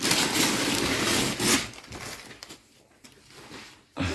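Gift wrapping paper rustling and tearing as a present is unwrapped, loud for about two seconds, then fainter scattered rustles with a short soft bump near the end.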